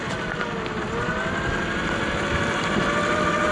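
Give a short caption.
Electric motor and gearbox of a Traxxas TRX-4 RC crawler whining as it climbs a dirt slope, the pitch falling and rising with the throttle.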